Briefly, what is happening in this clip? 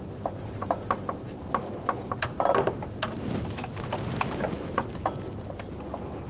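Scattered light metallic clicks and ticks, some in quick clusters, as mounting bolts are started by hand through a water pump pulley.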